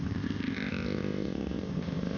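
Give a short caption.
KTM 500 EXC-F single-cylinder four-stroke dirt bike engine running under load on a trail ride, its pitch rising and falling repeatedly as the throttle opens and closes.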